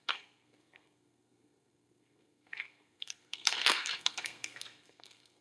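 Paper snack bag rustling and crinkling as it is handled, in a burst about halfway through, after a single short click near the start.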